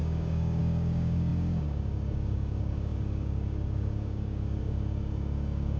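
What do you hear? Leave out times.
Honda Big Red 700 UTV's single-cylinder engine running under way.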